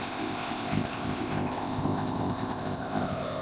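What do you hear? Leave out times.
Swaraj 855 FE tractor's three-cylinder diesel engine running steadily under load while its rear rotary tiller churns the soil.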